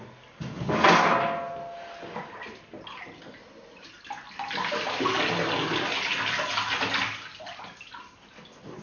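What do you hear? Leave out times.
Water splashing and running: whole chicken carcasses lifted out of a cooler of ice water, and a sink tap running in several short spells as the birds are rinsed.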